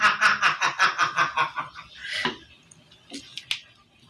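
A man laughing heartily in a fast run of repeated bursts, about six a second, for roughly two seconds, then trailing off into quiet with a few light knocks.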